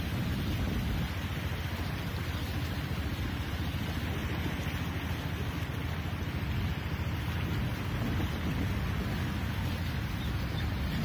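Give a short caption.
Loud, steady hiss of heavy rain over a flooded street.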